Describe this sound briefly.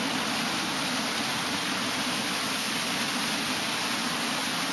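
Ocean surf breaking and washing in, heard as a steady, even rush of noise.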